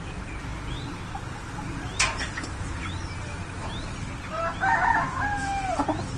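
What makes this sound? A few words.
rooster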